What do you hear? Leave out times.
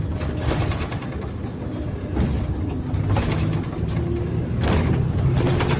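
Bus under way: a steady engine and road rumble inside the cab, with irregular rattles, creaks and knocks from the body.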